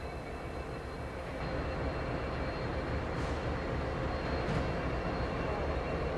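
Diesel-electric freight locomotives' engines running with a steady low rumble, a little louder once the pair moving slowly through the yard comes in about one and a half seconds in. A short hiss comes near the end.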